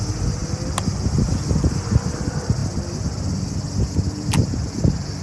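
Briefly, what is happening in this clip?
A steady, high-pitched insect chorus over a low engine hum.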